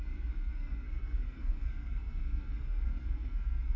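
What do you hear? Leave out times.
Vehicle driving down a road, heard from a camera mounted on its hood: a steady low rumble of wind, road and engine noise.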